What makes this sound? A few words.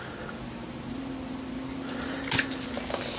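miniature handling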